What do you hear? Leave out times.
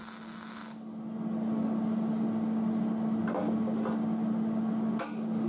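MIG welder laying plug welds through drilled holes in a steel rocker panel.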